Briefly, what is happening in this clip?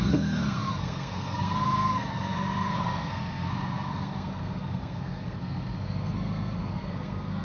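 Motorcycle engine running steadily, with a thin whine that wavers up and down.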